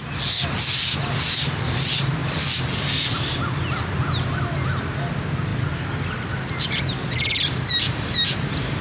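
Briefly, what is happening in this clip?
Small birds chirping and twittering in quick trills over a steady low rumble.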